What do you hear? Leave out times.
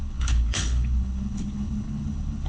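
CDs being pressed back onto the plastic centre hubs of a multi-disc DVD-style case: a series of sharp plastic clicks and snaps.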